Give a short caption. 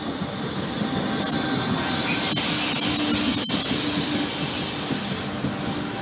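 Regional passenger train passing close along a station track.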